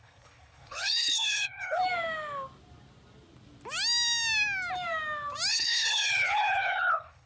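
Gray kitten meowing four times, each meow rising and then falling in pitch, the first about a second in.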